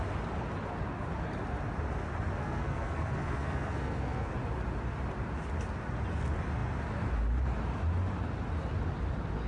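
Steady traffic noise from cars driving along a busy city street, with a brief louder low rumble about seven and a half seconds in.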